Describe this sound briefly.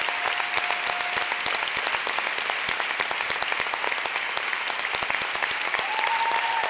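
Theatre audience applauding steadily.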